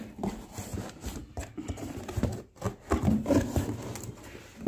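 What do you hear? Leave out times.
Cardboard shipping box being opened by hand: flaps pulled back and rubbed.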